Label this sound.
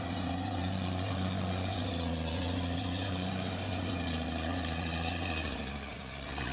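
bulldozer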